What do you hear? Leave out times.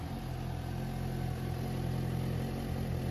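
2021 Suzuki GSX-S750's 749 cc inline-four engine starting up.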